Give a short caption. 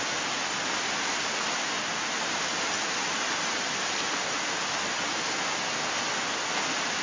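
Waterfall: water pouring over rock ledges, a steady, even rushing hiss.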